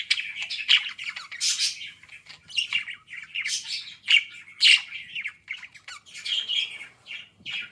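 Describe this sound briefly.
Budgerigar chattering and warbling without a break: a busy stream of scratchy notes studded with frequent sharp chirps and squawks.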